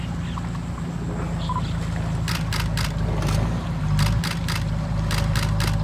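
Camera shutters clicking in quick bursts, runs of three or four shots about four a second, starting about halfway through. A steady low hum runs underneath.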